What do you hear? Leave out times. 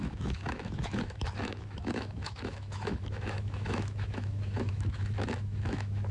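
Chunks of hard, clear crushed ice being bitten and chewed close to the microphone: a dense, irregular run of sharp crunches and cracks, with a steady low hum underneath.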